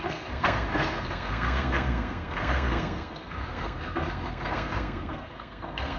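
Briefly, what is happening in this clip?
Toyota forklift engine running.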